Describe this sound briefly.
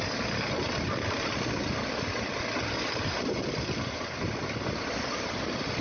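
Low, continuous rumble of a distant excavator's diesel engine at work, mixed with gusty wind noise on the microphone.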